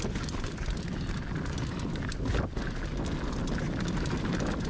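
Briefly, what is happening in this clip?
Mountain bike ridden over a rough dirt trail: a steady rumble of tyres and wind on the microphone, with frequent knocks and rattles from the bike over bumps.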